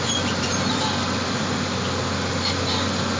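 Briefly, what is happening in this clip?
Pindad Excava 200 hydraulic excavator's diesel engine running steadily under load as the machine digs and piles wet mud with its bucket, with a few brief clicks from the working arm.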